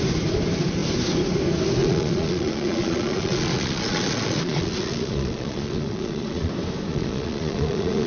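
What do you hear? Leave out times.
Hurricane-force wind and heavy rain blowing across the microphone as a loud, continuous rush.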